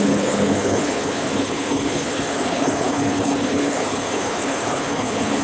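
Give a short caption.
Shark stick vacuum running steadily with its motor whine, being pushed over carpet.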